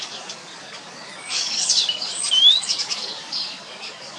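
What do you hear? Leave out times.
Small birds chirping and singing, with many quick, high sweeping whistles and chirps.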